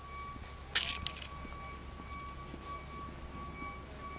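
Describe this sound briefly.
Outdoor ambience with a steady high-pitched tone running through it over a low rumble.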